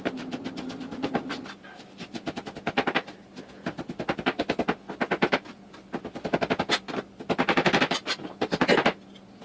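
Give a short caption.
Kitchen knife chopping fresh spinach on a cutting board.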